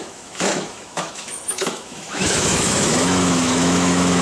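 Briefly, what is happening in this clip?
Toro walk-behind lawn mower's small engine being pull-started: a few short noisy pulls.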